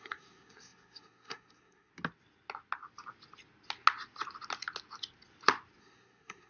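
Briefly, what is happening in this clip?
Pieces of an 8-piece camping mess kit being nested and packed back together by hand: irregular clicks, clunks and rustles.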